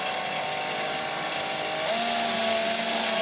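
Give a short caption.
Cordless drill driver turning a spiral combination drill-tap-countersink bit through acrylic sheet, cutting an M3 thread.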